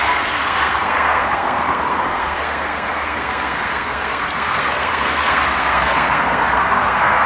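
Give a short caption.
Steady rushing of distant traffic that swells and fades several times, over a low steady hum.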